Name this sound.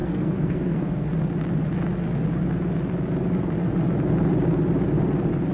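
vehicle engines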